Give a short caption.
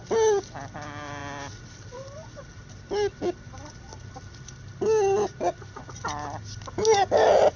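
Chickens clucking and squawking: a string of short, loud calls.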